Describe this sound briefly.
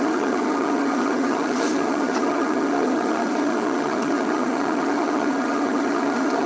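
A steady droning hum with several constant pitches over a hiss.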